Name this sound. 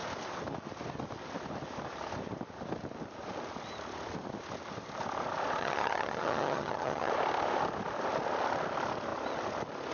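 aircraft engine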